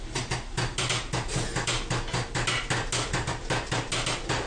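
Rapid, even knife chopping on a cutting board, about five strokes a second.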